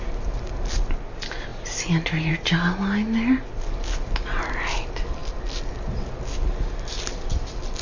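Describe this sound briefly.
Close-mic ASMR cleansing sounds: a damp cloth rubbed and dabbed against the microphone, giving an irregular run of soft crackling clicks.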